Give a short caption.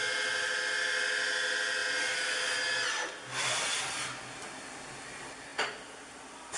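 Dahlih DL-MCV 1020 BA CNC vertical machining centre running its axes: a steady mechanical whine of several tones as the table and spindle head traverse.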